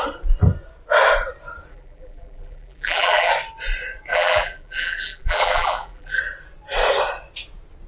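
A person making a run of short, breathy, unvoiced sounds, about ten bursts of breath or whisper at irregular spacing, the strongest about two and a half seconds in.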